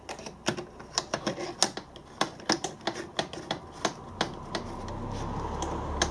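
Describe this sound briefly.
Small metal clicks and taps of an Allen key turning screws and of the aluminium DRO scale being handled and fitted against the mill table.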